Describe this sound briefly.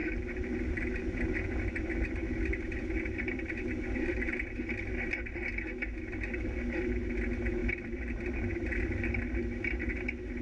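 Off-road vehicle's engine running steadily under way, heard from an onboard camera on the vehicle, with no big changes in revs.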